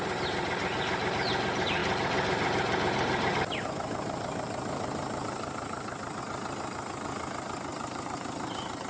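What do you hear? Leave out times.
A tractor engine running steadily.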